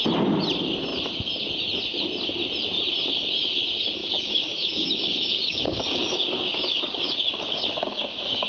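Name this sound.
chicks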